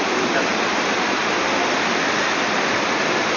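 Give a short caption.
Steady hiss of heavy rain in a rainstorm.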